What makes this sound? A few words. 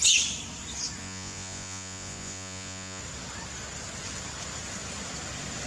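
monkey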